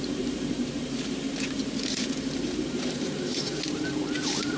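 A steady, low vehicle engine drone, with scattered crackles and ticks over it, from a car creeping along at walking pace.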